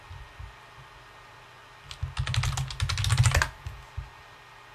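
Typing on a computer keyboard: a couple of single keystrokes near the start, then a quick run of keystrokes from about two seconds in to just before four seconds, as a terminal command is entered.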